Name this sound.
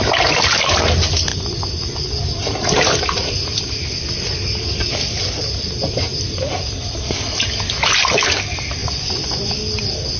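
water splashing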